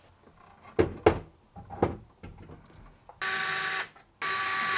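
A few light knocks of rack hardware being handled, then a small power driver running in two bursts of about a second each, driving the mounting screws into the rack's cage nuts.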